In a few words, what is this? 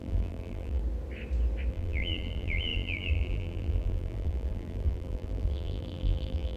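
bird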